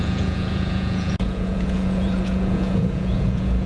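A vehicle engine running steadily, a constant even hum at one unchanging pitch.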